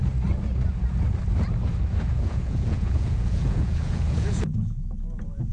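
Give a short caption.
Boat under way on open water.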